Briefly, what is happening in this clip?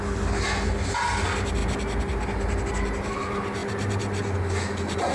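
Colored pencil scratching faintly on paper in a few short strokes, over a low steady hum.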